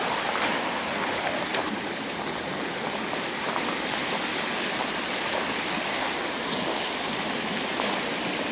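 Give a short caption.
Minnehaha Creek rushing over shallow rapids, a steady even water noise, with a few faint clicks here and there.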